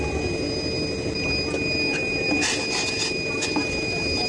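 A metal spoon stirring sugar syrup in a stainless-steel saucepan, clinking and scraping against the pan several times in quick succession through the middle. Underneath is a steady hiss and a faint, steady high tone.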